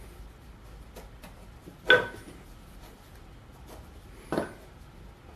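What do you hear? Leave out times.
Wooden strips and a metal combination square being set down and shifted on a workbench.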